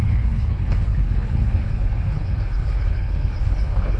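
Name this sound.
car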